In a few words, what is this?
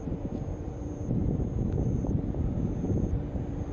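streetcar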